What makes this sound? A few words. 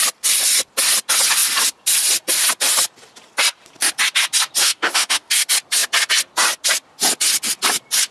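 air blow gun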